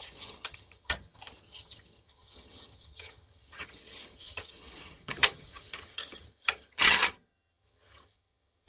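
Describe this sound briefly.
A wrench working the fittings of a truck's air-brake tractor protection valve: irregular metal clicks, scrapes and knocks as the valve is unbolted and handled.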